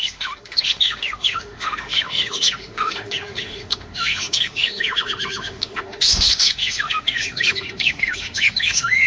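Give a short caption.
Budgerigars calling: a few separate chirps and squawks, a short pause.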